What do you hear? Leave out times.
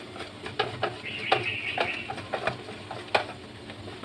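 Wire whisk beating a thin green pandan and coconut-milk puto batter in a plastic bowl: rapid irregular clicking and tapping of the wires against the bowl, over a steady low hum.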